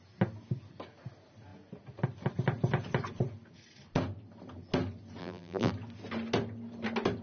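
Sharp clicks and knocks of hard plastic and metal parts being handled inside a top-loading washing machine's tub. A quick flurry of clicks comes about two seconds in, then single knocks follow at just under a second apart.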